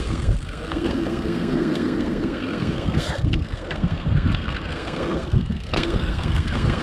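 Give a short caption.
Dirt jump bike rolling fast over a packed-dirt pump track, its tyres on the dirt mixed with wind rumbling over the action camera's microphone, and a few sharp knocks as the bike jolts over the bumps and jumps.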